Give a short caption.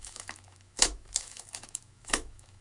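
Clear slime with crushed eyeshadow mixed in, being squished and stretched by hand: quick runs of crackly clicks and pops.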